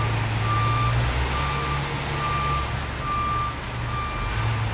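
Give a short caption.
A reversing-alarm beep repeating evenly over the rumble of heavy diesel machinery whose engine note rises and falls.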